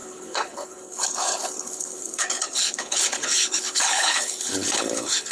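Stainless steel spatula tapping and scraping against a GreenLife nonstick frying pan as it works around and under the edge of a cooking pancake, with light sizzling. A sharp tap comes about half a second in, followed by irregular scraping strokes.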